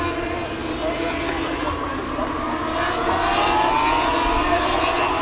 Silverstone, UK - british motorcycle grand prix 2016 ... moto two ...
moto two free practice two ... Maggotts ... Silverstone ... open lavalier mics on T bar strapped to sandwich box on collapsible chair ... windy grey afternoon ... rain stopped play ...